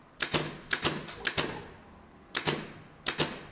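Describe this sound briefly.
Pneumatic nailer firing nails one after another, about a dozen sharp shots at irregular spacing, some in quick pairs, each with a short fading tail.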